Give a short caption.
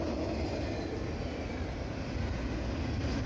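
Double-stack container well cars of a passing intermodal freight train: a steady rumble and clatter of steel wheels on the rails.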